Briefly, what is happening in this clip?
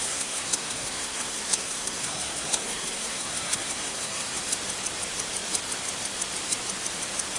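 Mechanical wristwatch movement ticking faintly and fast.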